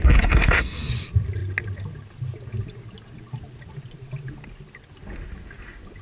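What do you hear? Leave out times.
A scuba diver breathing underwater.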